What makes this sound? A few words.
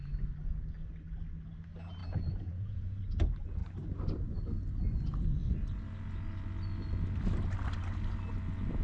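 trolling motor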